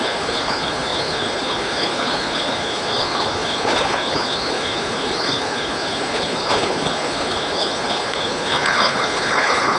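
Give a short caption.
Crickets chirping: a steady run of evenly repeating high-pitched pulses.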